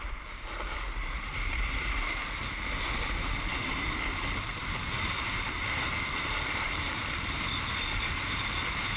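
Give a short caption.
Steady wind rushing over an action camera's microphone while snowkiting, with a rumbling buffet and a hiss from the board sliding over the snow.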